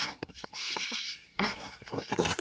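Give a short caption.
Handling noise: rubbing, scraping and clicks of clear plastic containers and the phone being moved about close to the microphone.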